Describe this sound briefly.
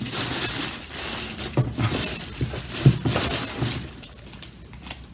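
Packaging being handled and torn open by hand, crinkling and tearing in uneven bursts.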